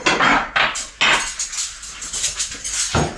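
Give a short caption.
Crockery and cutlery clinking and clattering in irregular short strokes, with a few louder knocks, as plates and utensils are handled.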